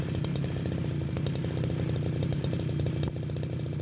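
Kioritz GE3300M brush cutter's 33 cc, 37 mm-bore two-stroke engine running steadily, freshly pull-started.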